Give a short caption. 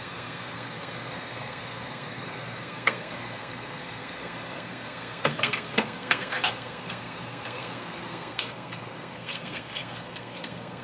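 Crepe batter sizzling on a hot crepe griddle as it is spread thin with a wooden spreader.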